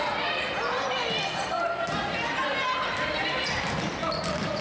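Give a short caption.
Basketball game sounds in a school gymnasium: a crowd talking and calling out.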